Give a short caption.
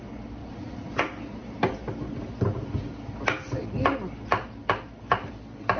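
Kitchen knife slicing a zucchini into rounds on a wooden cutting board, each cut ending in a sharp tap of the blade on the board.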